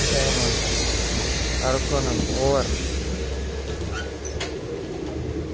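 Passenger train pulling out of a station, heard from its open doorway: a low steady rumble with a high hiss. A few words from voices come about one and a half seconds in.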